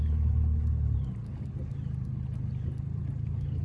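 Outboard motor running at slow trolling speed, a steady low hum that gets quieter a little over a second in.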